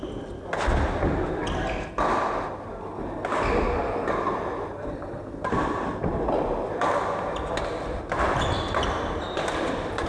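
Badminton rally: rackets striking the shuttlecock about every second and a half, with footfalls thudding on the wooden court floor, ringing in a large hall.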